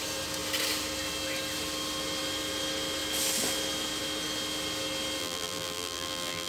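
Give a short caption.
Portable inverter arc welder switched on and idling, giving a steady electrical hum. Two brief clicks or rustles come as the welding-cable connectors are pushed and twisted into its sockets.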